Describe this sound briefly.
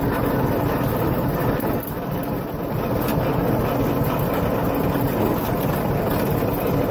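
Tractor engine running steadily while towing a loaded John Deere manure spreader.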